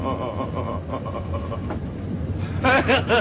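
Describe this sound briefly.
People laughing heartily in three long bouts, each a quick run of pulsed ha-ha sounds, over a steady low rumble.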